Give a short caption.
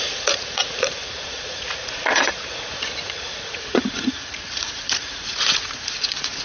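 A ladle knocking and scraping against a clay cooking pot while shrimp are stirred in it.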